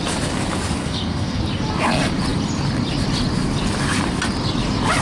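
Nylon fabric of a carp cradle's sling rustling as it is folded and handled, with a sharp click about four seconds in, over a steady background rush.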